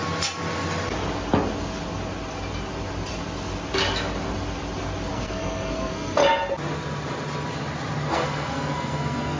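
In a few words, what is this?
machinery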